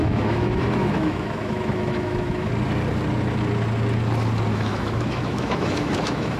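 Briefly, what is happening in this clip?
An engine running steadily.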